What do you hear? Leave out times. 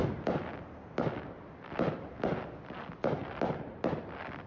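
Aerial fireworks going off.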